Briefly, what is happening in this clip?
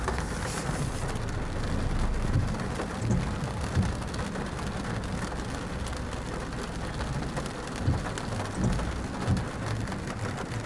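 Rain pattering on a car's roof and windows, heard from inside the cabin: a steady hiss with scattered louder drop taps at irregular moments over a low steady hum.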